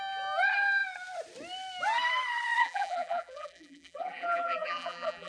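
High, drawn-out shrieks and yells from people having buckets of ice water poured over them, with water splashing down near the middle.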